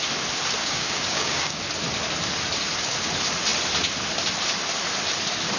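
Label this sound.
rain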